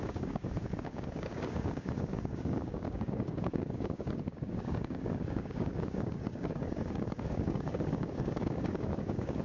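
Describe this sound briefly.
Four-wheel-drive vehicle driving on a dirt track: steady engine and road noise, with wind buffeting the microphone held out of the window.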